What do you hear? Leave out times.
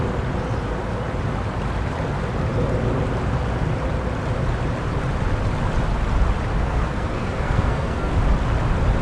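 Steady rushing of a flooded river, with a heavy low rumble.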